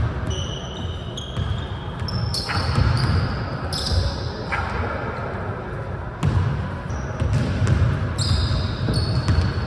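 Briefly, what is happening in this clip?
A basketball being dribbled and bouncing on a hardwood gym floor in a large hall, with many short, high-pitched sneaker squeaks as the players cut and stop.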